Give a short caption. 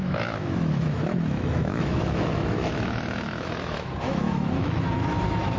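Several motocross dirt bike engines revving up and easing off as they ride the track. The engine notes overlap, their pitch climbing and dropping over and over.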